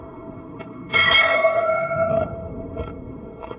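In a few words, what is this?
bell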